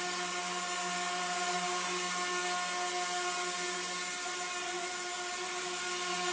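Electric motor and propeller of the Mirarobot M600 VTOL flying-wing RC plane, hovering nose-up: a steady, even-pitched whine that wavers slightly midway.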